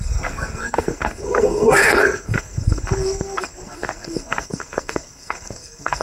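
Footsteps on a dirt village path, a series of soft knocks, with a person's voice calling out briefly about two seconds in.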